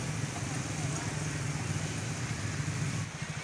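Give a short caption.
Small motorcycle engines running on a wet, debris-strewn road, a steady low drone.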